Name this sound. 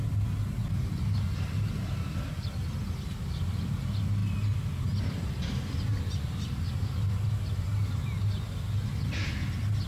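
animal call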